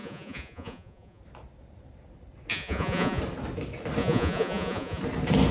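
Handling noises in a small room: rustling and knocking that start suddenly about two and a half seconds in, with a louder knock near the end.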